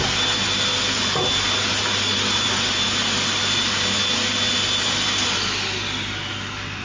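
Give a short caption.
Electric vacuum cleaner running steadily with a high whine, with two short knocks early in its run.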